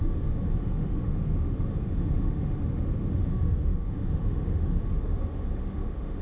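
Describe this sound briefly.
Road and engine noise inside a moving car's cabin.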